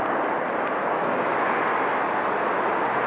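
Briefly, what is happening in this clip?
Steady rushing outdoor background noise with no clear single source.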